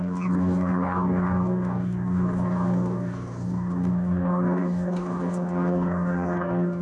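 A steady low hum of unchanging pitch, under a rushing noise that swells and fades every second or two.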